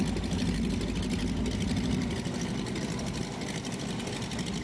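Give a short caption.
Piston engines of vintage twin-engine propeller aircraft running as they taxi past.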